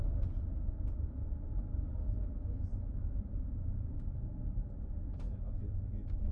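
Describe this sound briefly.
Cabin noise of a Mercedes-Benz Sprinter City 45 minibus on the move: a steady low rumble of engine and tyres, with light interior rattles and clicks.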